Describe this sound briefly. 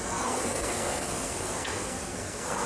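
Concept2 air rowing machine.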